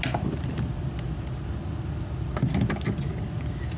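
A few light clicks and taps of small paint containers being handled and set down: one sharp click about a quarter second in, then a short cluster of clicks a little before three seconds.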